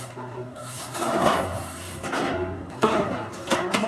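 Welded steel sheet-metal panel being handled on a brick floor: scraping and rasping, then sharp knocks about three seconds in and again twice near the end.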